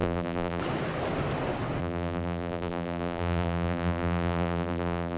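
Steady wash of wind on the microphone and water, with a low hum of boat engines running underneath.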